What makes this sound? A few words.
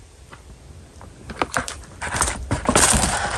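paper rustling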